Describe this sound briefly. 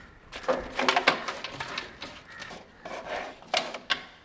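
Hands rummaging through a wooden TV cabinet behind its glass door, searching for a key.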